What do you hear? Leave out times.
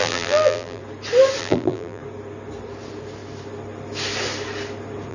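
A person slurping hot pot food off chopsticks.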